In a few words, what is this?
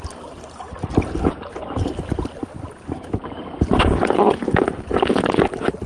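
wading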